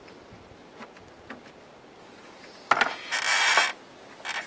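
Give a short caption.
A clamp being worked on a board.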